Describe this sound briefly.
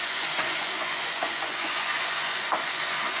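Chicken tikka pieces and thick cashew-paste masala sizzling steadily in a nonstick pan as a spatula stirs and mixes them, with a few light taps of the spatula against the pan.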